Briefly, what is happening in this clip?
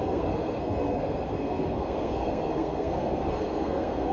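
Interior running noise of an MBTA Orange Line Hawker Siddeley 01200-series subway car under way.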